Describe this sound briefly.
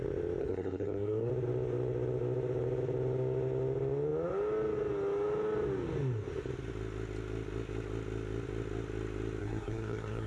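A race superbike's engine is running on the stand for a scrutineering exhaust noise test. It idles.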